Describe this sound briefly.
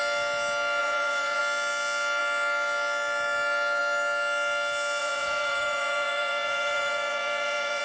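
Federal Signal 3T22A three-tone rotating siren sounding a steady chord at full speed, its pitch holding level.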